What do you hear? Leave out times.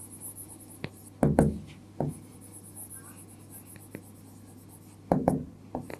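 Marker pen writing on a whiteboard.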